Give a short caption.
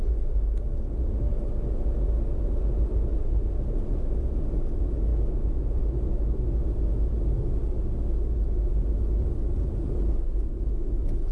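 Steady low rumble of a vehicle driving along, engine and road noise heard from on board.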